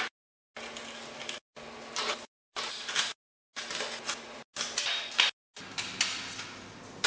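Screwdriver backing out the screws of a KKmoon DVR's sheet-metal case, then the metal lid being slid off and handled: small clicks, scrapes and rattles, chopped into short pieces with brief dead-silent gaps. About six and a half seconds in comes a louder metal scrape.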